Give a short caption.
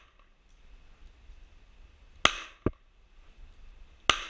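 Glock 17 9mm pistol fired in slow, single aimed shots.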